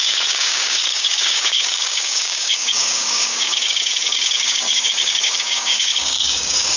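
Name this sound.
steam cleaner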